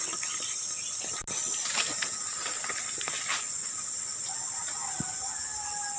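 A steady high-pitched insect chorus, with scattered faint ticks and rustles. A faint thin drawn-out tone comes in about four seconds in.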